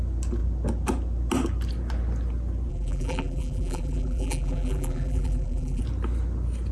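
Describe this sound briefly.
Light clicks and ticks of a Phillips screwdriver driving the screw that holds a plastic fuel-selector knob.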